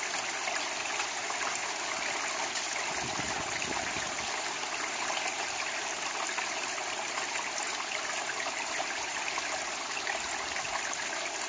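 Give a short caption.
Steady rain falling on a shingle roof and gutter: an even, unbroken hiss.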